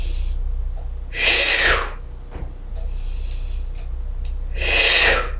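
A woman breathing hard in rhythm with one-arm dumbbell rows: two loud, forceful exhales, one about one and a half seconds in and one near the end, each on the lift, with softer inhales between as the weight is lowered.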